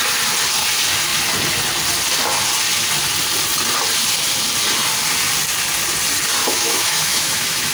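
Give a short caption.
Beef and potato curry sizzling in an iron karahi as a spatula stirs it.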